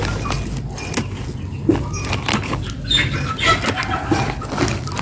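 Brazilian spinach leaves rustling and stems snapping as they are picked by hand, heard as irregular crisp crackles and snaps.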